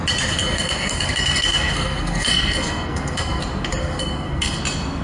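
Bar spoon stirring in the stainless steel tin of a Boston shaker, clinking repeatedly and irregularly against the metal sides with a bright ring. The stirring dissolves sugar into lime juice to make a sweet and sour base.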